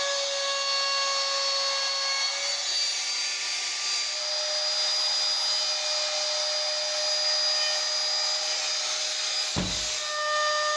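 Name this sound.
trim router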